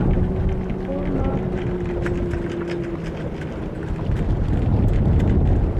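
Wind buffeting the microphone and water rushing past the hull of a small sailing boat moving fast under sail, the rumble swelling near the end. A faint steady hum runs through the first half, with a few light ticks.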